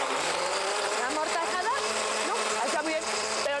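Countertop blender running steadily, puréeing a tomato-and-chipotle salsa, then cutting off suddenly near the end.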